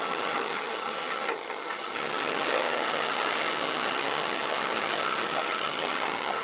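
Old 1960 Demag harbour crane travelling along the rails of its gantry bridge: a steady rumble of steel wheels on rail, with a whine and a little squeal from the travel gear.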